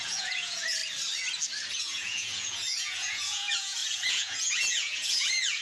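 Many caged finches chirping at once, a dense, busy chatter of short high chirps.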